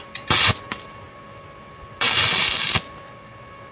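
Stick (arc) welding electrode striking an arc on steel plate and square tube: a few light scratching clicks, a brief crackling arc about half a second in, then a steady arc crackle just under a second long that cuts off suddenly, like short tack welds.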